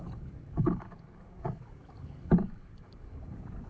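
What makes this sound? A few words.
canoe paddling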